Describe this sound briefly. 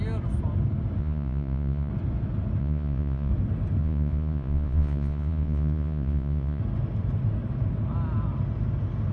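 Steady drone of a semi truck's engine and tyre noise heard from inside the cab at highway speed.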